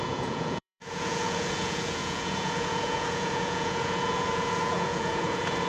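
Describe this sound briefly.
Steady drone of parked fire engines running.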